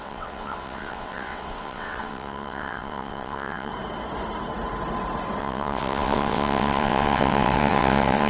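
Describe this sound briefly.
Passenger train hauled by an electric locomotive approaches and passes close by at speed.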